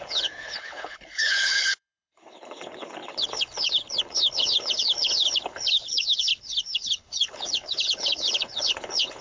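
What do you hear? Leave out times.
Chickens and chicks calling.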